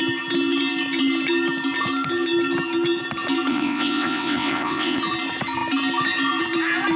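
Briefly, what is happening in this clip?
Harness bells on a passing string of pack animals clanking and ringing steadily, several bells sounding at once with irregular clanks over the ringing.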